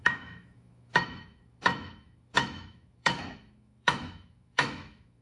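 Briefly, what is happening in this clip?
Hammer blows on a rusted-on Ford F-150 rear brake rotor, knocking it loose from the hub.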